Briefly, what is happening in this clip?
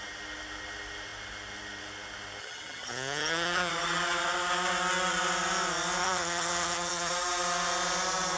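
DJI Phantom 4 quadcopter's motors and propellers running slowly.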